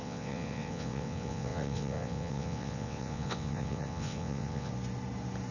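Steady low drone of a jet airliner's engines heard from inside the cabin as it moves along the runway before the takeoff roll, with faint voices and a single click about three and a half seconds in.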